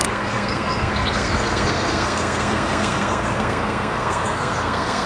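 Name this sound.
traffic and birds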